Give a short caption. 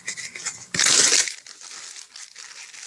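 Clear plastic zip-top bag being handled, crinkling.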